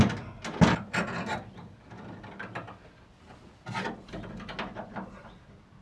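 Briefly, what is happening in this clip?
Knocks, clatter and scraping of panels and tools being worked into a Land Rover seat box as its floor panels are fitted.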